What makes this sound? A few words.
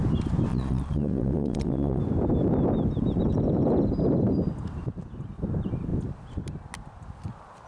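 wind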